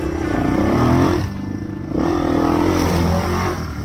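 Honda XR 250 enduro motorcycle's single-cylinder four-stroke engine revving under throttle while riding. There are two surges of acceleration, with a short drop in revs between them.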